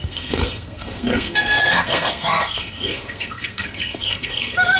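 Birds calling: many short, high peeps repeated in quick runs, with a few louder, longer calls about two seconds in and near the end. Several short sharp knocks are mixed in, the loudest at the very start.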